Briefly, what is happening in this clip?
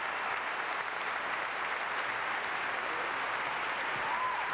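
Large audience applauding steadily.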